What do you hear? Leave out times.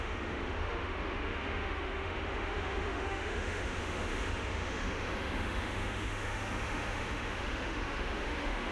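Airbus A330-300's two General Electric CF6-80E1 turbofan engines spooling up to takeoff thrust.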